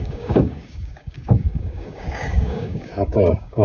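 A few faint knocks and low rumbling from a hand crank winding down a caravan's corner steady leg, with a voice speaking briefly near the end.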